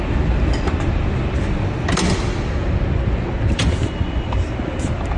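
A Ford car door shutting with one sharp clunk about two seconds in, over a steady low rumble. A lighter click follows about a second and a half later.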